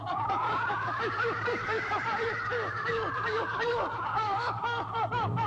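A fast run of short, pitched chattering calls, about six or seven a second, over a higher tone that rises and then falls. The calls come quicker near the end, with a low steady hum underneath.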